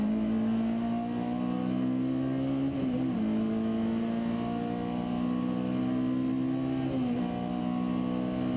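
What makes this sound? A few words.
race car engine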